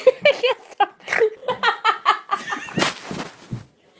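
A woman laughing uncontrollably in a long run of quick, high-pitched bursts, which tails off near the end.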